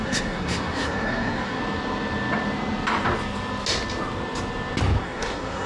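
Steady workshop hum made of several held tones, broken by a few sharp clicks and knocks, the loudest a heavier thud about five seconds in.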